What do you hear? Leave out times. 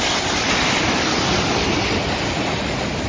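Ocean surf: waves breaking and foaming in steadily, with wind noise on the microphone.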